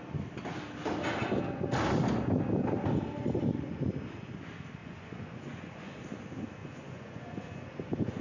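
Industrial paper guillotine cutter running: a mechanical rumble that swells about half a second in, with a sharp hiss about one and a half seconds in, then settles to a steadier, lower hum.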